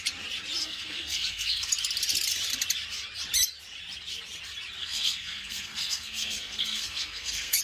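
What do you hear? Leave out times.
Many caged pet birds, lovebirds among them, chirping and chattering together in a steady high-pitched din.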